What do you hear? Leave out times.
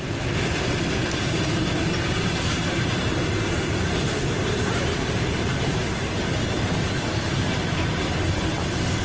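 Passenger coaches rolling past at speed: a steady rumble of wheels on the rails.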